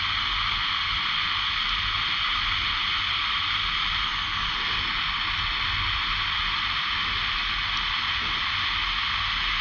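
Butane soldering iron hissing steadily as it heats a soldered wire splice.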